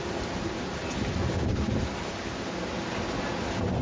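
Wind rumbling on the camera microphone over a steady outdoor hiss, with stronger gusts about one and a half to two seconds in and again at the end.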